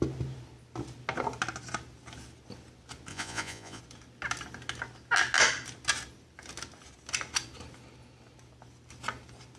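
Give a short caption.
Plastic figure parts and stand being handled and fitted together: scattered clicks, taps and scraping of hard plastic, with a few louder knocks.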